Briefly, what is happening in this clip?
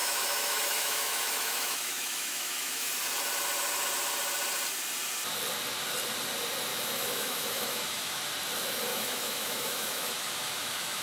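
Belt grinder running with its abrasive belt grinding a knife handle in repeated passes.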